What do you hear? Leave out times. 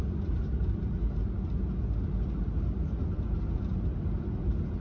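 Airbus A320neo cabin rumble while the aircraft taxis, from its engines and its wheels rolling over the pavement, heard from inside the cabin.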